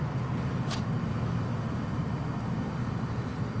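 Steady low background rumble, with a single short click about a second in.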